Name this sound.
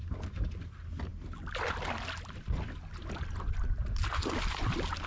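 fish splash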